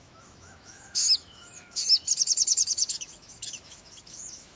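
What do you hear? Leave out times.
Male olive-backed sunbird singing.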